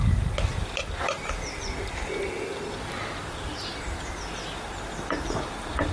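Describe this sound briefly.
Banana fritter batter frying in hot oil in a pan, a steady faint sizzle, with small birds chirping repeatedly.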